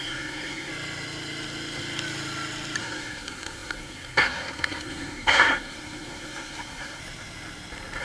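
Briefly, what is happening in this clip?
Quad bike (ATV) engine running steadily while riding a rough, muddy track, with a few sharp knocks.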